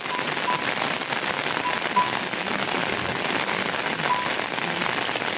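Heavy rain falling: a dense, steady patter that starts suddenly and cuts off abruptly near the end.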